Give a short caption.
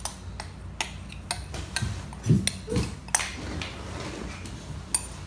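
Metal spoon knocking and scraping against a glass bowl as flour is tipped out into a stainless steel mixing bowl: a string of light, irregular clicks.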